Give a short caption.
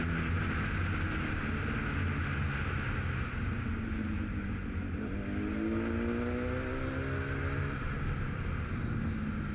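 Motorcycle engine pulling away from a stop and accelerating, its pitch rising in several long runs and dropping between them as the rider shifts and eases off, over steady wind noise.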